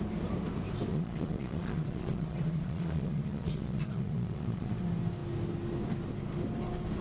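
Scania DC9 9.3-litre five-cylinder diesel of a Scania K280UB city bus running under way with a steady hum, its pitch easing up and down slightly. A few light clicks sound around the middle.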